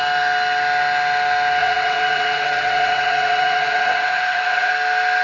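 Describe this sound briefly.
Air hover soccer disc's small battery-powered fan running with a steady whine.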